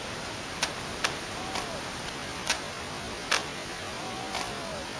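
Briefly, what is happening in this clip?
Katana cutting through a bamboo pole in quick succession, the cut sections clattering onto a concrete floor.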